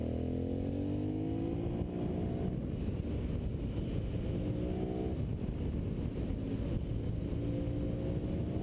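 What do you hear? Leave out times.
Motorcycle engine on the move, its pitch climbing as it accelerates and dropping back as it slows, over and over, with heavy wind rumble on the microphone.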